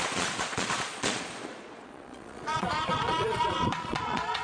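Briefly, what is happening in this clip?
A long string of firecrackers going off, a rapid crackle of many sharp bangs.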